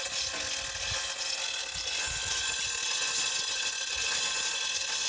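A steady high-pitched buzzing made of several held tones, holding an even level throughout.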